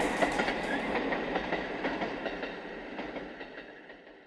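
Abukuma Express electric train running along the line, its wheels clacking over the rail joints, the sound fading steadily away as it recedes.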